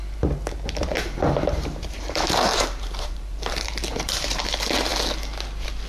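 A small cardboard box being handled and prised at, hard to open: irregular rustling and scraping of card, with a few sharp taps and clicks.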